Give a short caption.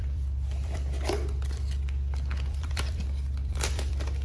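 Plastic protective bag crinkling as it is handled around a drone body, with scattered sharp crackles.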